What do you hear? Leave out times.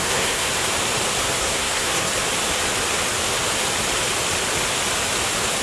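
Small waterfall pouring over a rock ledge into a shallow pool: a steady rush of falling water, mostly hiss with little deep rumble.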